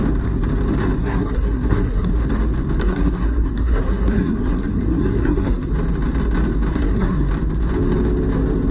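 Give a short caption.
Camaro race car's engine running hard at speed, heard from inside the stripped, roll-caged cockpit, loud and continuous over steady road and wind noise. The engine note rises and falls a little as the car goes through the lap.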